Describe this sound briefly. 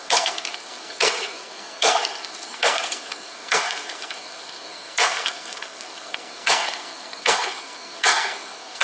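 Wood being chopped with a blade.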